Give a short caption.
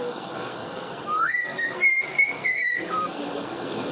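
An albino cockatiel whistling a tune in clear notes: each phrase swoops up into a held high note, with short lower notes between, about five phrases in all.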